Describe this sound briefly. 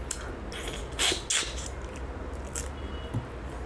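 Mouth noises of a man eating fish curry and rice by hand.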